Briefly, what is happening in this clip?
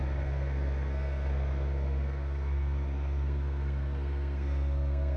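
John Deere 1025R subcompact tractor's three-cylinder diesel engine running steadily.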